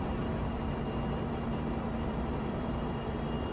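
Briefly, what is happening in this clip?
Mercedes-Benz O405NH bus heard from inside the saloon while under way.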